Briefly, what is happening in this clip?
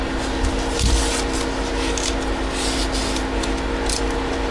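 Paper rustling and crinkling as a manila envelope is handled and opened by hand, in short scattered bursts.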